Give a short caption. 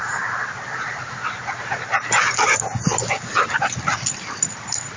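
German shepherd dogs play-fighting close by, six-month-old pups among them.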